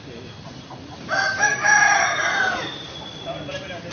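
A rooster crowing once, a single drawn-out call that starts about a second in, lasts about a second and a half and drops slightly in pitch as it ends.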